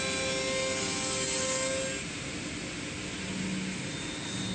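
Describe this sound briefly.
Router spindles of a four-axis CNC tenoning machine running with a steady whine while cutting tenons in wood blanks.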